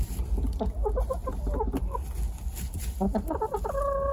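Roosting chickens clucking and grumbling in clusters of short calls, then one longer steady call near the end.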